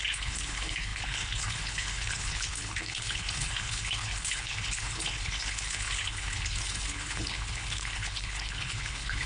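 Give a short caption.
Tofu deep-frying in a wok of hot oil: a steady sizzle full of fine crackling pops.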